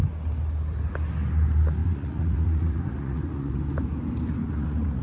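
Street traffic: a steady low rumble of cars going by, heaviest in the first three seconds, with a few faint clicks.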